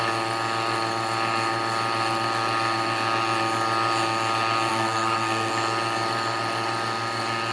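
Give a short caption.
Stepper-motor-driven MDF rose engine lathe running through its final cut, the belt-driven cutter working into a small medallion.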